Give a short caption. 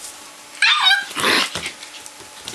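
Old English Sheepdog puppies, about five weeks old, yipping and barking in play.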